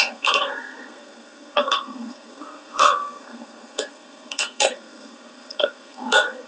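About ten irregular sharp clicks and ticks from hands and tools working a bicycle disc brake caliper while centering it over the rotor and tightening it down, the loudest about two and a half seconds in.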